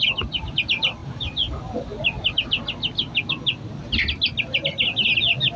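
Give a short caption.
Young Qandhari white aseel chicks peeping without letup: rapid runs of short, high cheeps broken by brief pauses.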